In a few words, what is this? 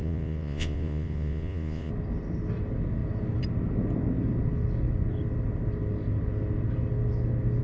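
engine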